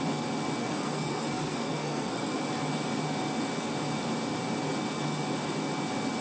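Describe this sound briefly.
80-watt 6090 CO2 laser cutter running: a steady whirring hum and air hiss from the machine, with a few faint steady whine tones over it.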